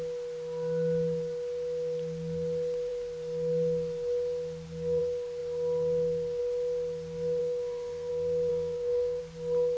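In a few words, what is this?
singing bowl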